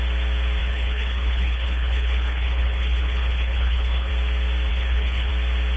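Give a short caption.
Steady electrical mains hum with an even hiss from a nest-cavity camera's audio line, unchanging throughout.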